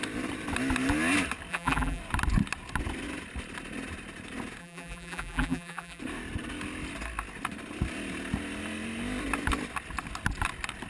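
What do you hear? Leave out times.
Off-road dirt bike engine revving up and falling back again and again under race riding, with frequent sharp knocks and rattles from the bike pounding over rough ground.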